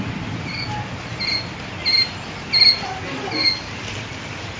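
Quail chicks peeping: about five short, high chirps at an even pace over a faint low background noise.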